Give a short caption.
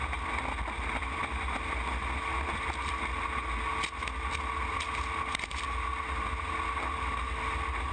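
Racing jet boat engine heard from the open cockpit.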